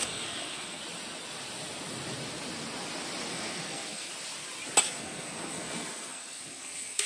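Shredded green papaya sizzling in a hot wok with shrimp paste as it is stir-fried with a metal spatula. The sizzle is loudest at the start and drops after about a second, and the spatula clinks sharply against the wok three times in the second half.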